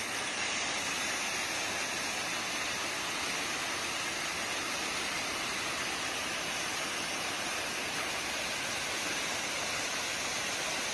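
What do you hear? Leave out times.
Groundwater gushing under its own pressure from a well's pipe outlets and splashing onto the ground, forced up after heavy rains. It is a steady, dense rush.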